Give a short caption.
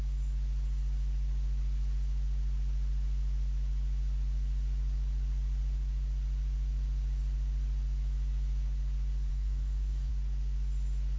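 Steady electrical mains hum: a low, unchanging buzz with evenly spaced overtones, with a faint, slightly wavering high whine above it.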